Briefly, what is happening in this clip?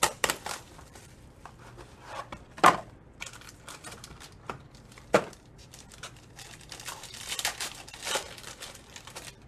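Foil wrapper of a trading-card pack being handled and torn open by hand.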